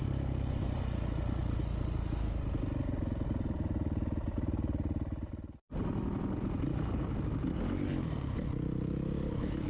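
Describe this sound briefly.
A 450cc single-cylinder four-stroke dirt bike engine being ridden, revving up and down again and again as the throttle opens and closes.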